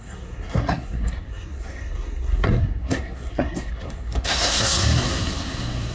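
A car door is shut with a loud thud about two and a half seconds in, among a few lighter knocks and clicks. Near the end the car's engine cranks and starts with a brief burst of noise, then settles into a steady idle.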